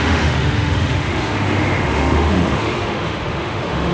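Steady low rumble of road traffic passing by, rising and easing a little without a break.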